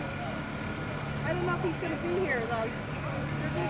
neoscenes: Farmers Market ice cream